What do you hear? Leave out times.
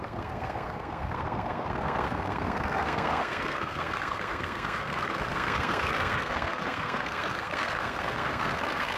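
Steady wind rush and road noise from a moving car, with wind buffeting the phone's microphone at the side window.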